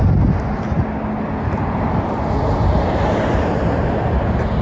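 Steady outdoor street noise: a low rumble of distant traffic with wind on the microphone.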